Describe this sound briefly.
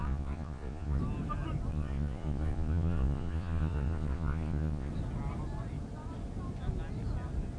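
English Electric Canberra taxiing.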